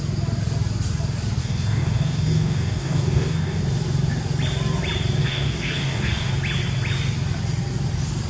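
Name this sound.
bird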